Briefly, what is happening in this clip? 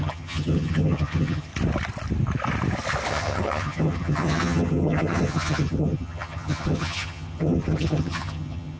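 Bare feet wading through shallow muddy water, with irregular sloshing and splashing steps, and wind buffeting the microphone.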